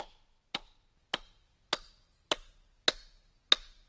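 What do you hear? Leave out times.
Hand hammer striking steel wedges driven into a granite block to split it, each blow a sharp ringing metallic clink.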